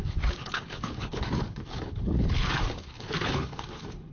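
Insulated flexible air duct being cut and pulled by hand: crackling and crinkling of the foil jacket and duct material, with two louder rustling stretches around the middle.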